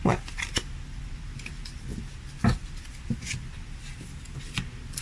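Oracle cards being handled and set down: a few short clicks and slides of card against card, the loudest about halfway through.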